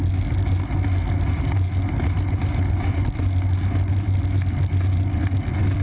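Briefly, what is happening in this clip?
Steady low rumble of wind and road vibration picked up by a seat-post-mounted action camera on a bicycle rolling along a paved path.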